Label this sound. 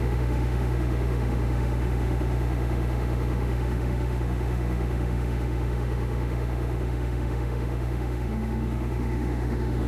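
truck engine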